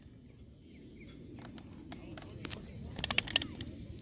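Outdoor ambience of a youth soccer match: faint, distant players' and spectators' voices over a low steady background noise, with a quick run of sharp clicks about three seconds in.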